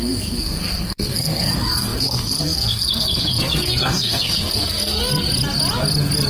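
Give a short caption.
Crickets chirping in the grass: a steady high-pitched trill with fast, even pulses, with faint voices murmuring in the distance.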